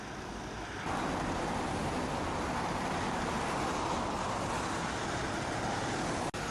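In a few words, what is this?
traffic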